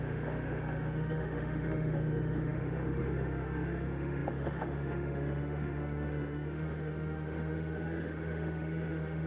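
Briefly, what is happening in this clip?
Old Yamaha Vega four-stroke single-cylinder underbone motorcycle running along at steady cruising speed, heard from the rider's seat.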